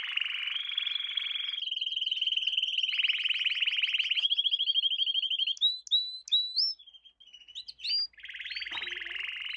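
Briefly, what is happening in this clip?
Domestic canary singing: long, fast trills alternate with runs of rapid rising chirps.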